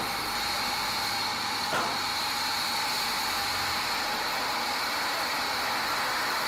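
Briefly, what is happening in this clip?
Log band saw running steadily.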